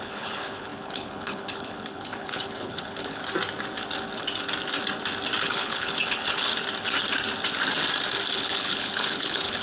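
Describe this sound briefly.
Egg-soaked bread slices sizzling and crackling in hot ghee on a flat non-stick tawa.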